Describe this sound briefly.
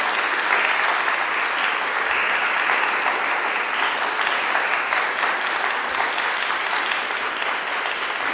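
Audience applauding.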